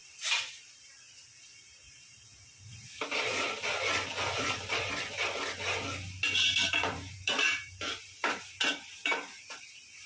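Raw chicken pieces being mixed by hand with spices in a plastic bowl to marinate. There is one sharp click about half a second in. From about two and a half seconds in comes a dense rustling of the meat being turned, which gives way to a run of sharp knocks, two or three a second, near the end.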